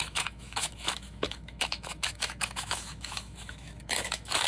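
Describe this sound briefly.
Thin paper being scrunched and worked in the hands, crisp crinkling and crackling in irregular bursts as the sheet is distressed to look beaten up.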